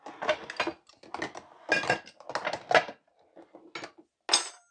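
A run of clattering knocks and clinks as cookware and other kitchen items are moved about on and around a gas stove.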